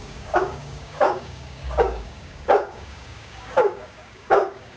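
Pitbull barking, about six short barks each dropping in pitch, spaced under a second apart, while it waits for a piece of raw chicken held above it.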